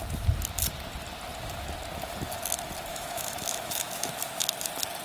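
Knife slicing a wild garlic clove by hand, the slices dropping into a small metal cooking pot: scattered soft crisp clicks and cuts, thickest toward the end, over a faint steady hum.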